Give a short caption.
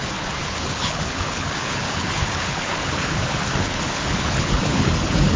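Steady rain heard through a window.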